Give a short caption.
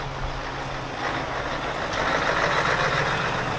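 Heavy truck engine running loud and low as it drives past.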